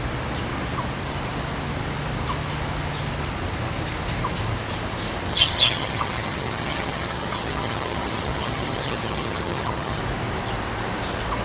埔里鎮桃米里, Nantou County, Taiwan - Bird calls
Bird calls, Frog chirping, Brook
Zoom H2n MS+ XY